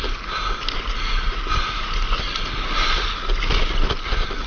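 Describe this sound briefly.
Water splashing and sloshing around a stand-up paddleboard being paddled through the sea.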